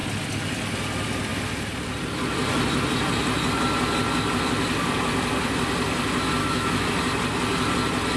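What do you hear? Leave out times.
The truck's 5.7 L V8 runs steadily, heard from underneath the vehicle.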